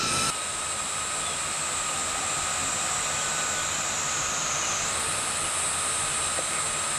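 Steady high hiss of outdoor ambience with a faint, steady high whine in it; the hiss shifts abruptly about half a second in and again about four and a half seconds in.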